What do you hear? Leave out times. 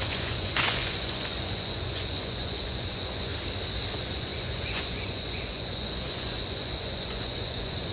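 Steady chorus of rainforest insects.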